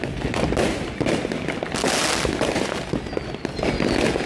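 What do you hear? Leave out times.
Many fireworks and firecrackers going off all around at once.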